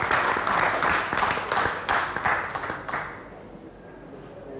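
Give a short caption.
Applause.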